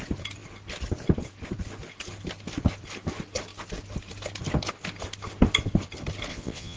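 Wire whisk stirring thick banana-bread batter in a glass bowl, its wires knocking and scraping irregularly against the glass as the flour is mixed in.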